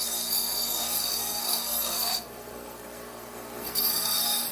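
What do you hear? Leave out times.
Bench grinder with steel held against its spinning wheel, a harsh high hiss of the wheel scouring rust off the cut plate before welding.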